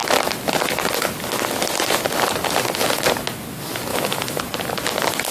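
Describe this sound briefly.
Fingers pressing and rubbing on a thin plastic bag packed with cotton balls, giving soft, irregular crinkles and crackles in clusters.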